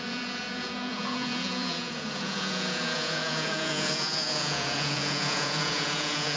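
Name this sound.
kart engine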